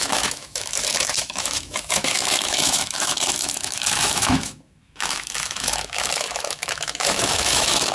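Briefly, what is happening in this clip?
Baking paper crinkling and rustling as it is peeled and pulled away from a slab of set dark chocolate bark, in two long stretches.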